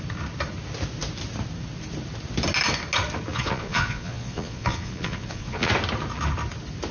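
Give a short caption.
Plastic clicks, knocks and rubbing as the reverse osmosis membrane housing is handled and its cap twisted loose by hand. There are scattered sharp clicks.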